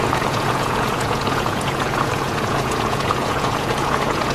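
Spicy goat meat stew simmering in a pan, its blended-spice sauce bubbling steadily with many small pops.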